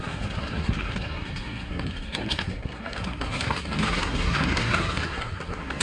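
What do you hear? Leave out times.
Full-suspension Specialized Enduro mountain bike descending a loamy dirt trail: steady tyre noise and rumble over the ground, broken by many small knocks and rattles from the bike over bumps, with wind on the microphone.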